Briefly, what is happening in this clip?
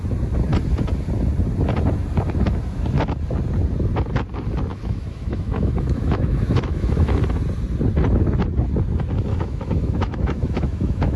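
Strong wind buffeting the microphone, crackling constantly over the low, steady rumble of large ocean waves breaking.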